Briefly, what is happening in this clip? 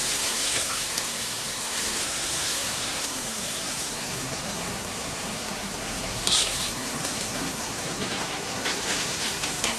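Stir-frying in a steel wok over a gas flame: food sizzles steadily while a metal ladle scrapes and stirs in the pan, with scattered sharp clacks of the ladle striking the wok.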